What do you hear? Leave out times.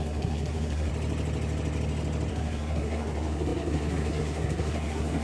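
Inboard diesel engine of a wooden abra water taxi running steadily under way: a constant low drone that does not change in speed.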